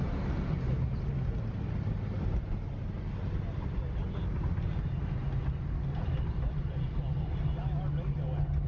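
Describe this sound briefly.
The V8 of a 1978 Mercury Cougar heard from inside the cabin, pulling the car hard through its automatic gear changes toward 60 mph.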